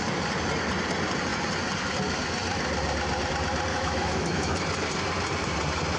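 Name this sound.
excavator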